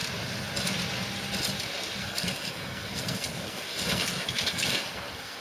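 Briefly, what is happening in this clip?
Diesel tractor engine running steadily as it pulls a working John Deere 342A small square baler, the baler's mechanism rattling in short, irregular bursts. The sound gets a little fainter as the outfit moves away.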